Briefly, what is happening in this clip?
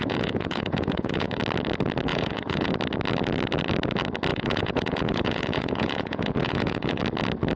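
DF velomobile rolling at about 43 km/h: steady tyre and road rumble carried through its carbon-fibre shell.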